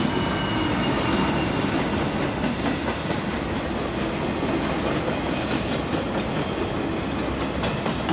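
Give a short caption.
CSX freight train.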